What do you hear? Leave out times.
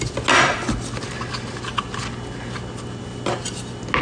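Knife slicing raw sweet potato into fry strips on a plastic cutting board.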